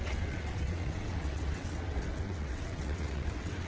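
Steady low rumble of city street traffic.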